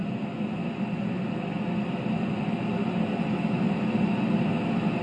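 Pink noise played through a large outdoor PA rig of line-array speakers and subwoofer boxes, a steady even hiss-like rush that grows slightly louder. It is the test signal used to measure the system's frequency response and delay with an RTA.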